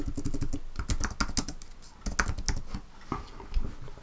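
Typing on a computer keyboard: an irregular run of quick key clicks as a short text is typed and corrected.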